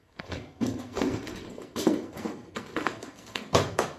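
A person's footsteps, irregular steps roughly a second apart.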